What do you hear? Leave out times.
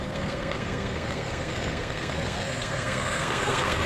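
Model trains running on layout track: first a steady low motor hum.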